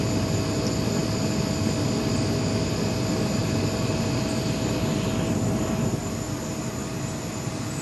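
Steady low rumbling background noise with a faint steady hum through it, easing slightly about six seconds in.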